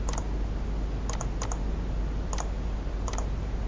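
Computer mouse clicking about five times at uneven intervals, some clicks in quick pairs, over a low steady hum.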